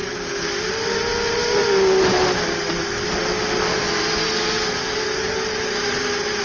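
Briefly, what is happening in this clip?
Brushless motors and propellers of an FPV hexacopter whining, heard on board, the pitch wavering up and down with the throttle.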